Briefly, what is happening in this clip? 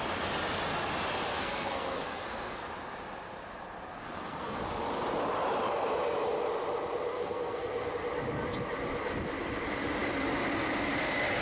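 Electric freight trains hauled by SNCF BB 27000 locomotives running past.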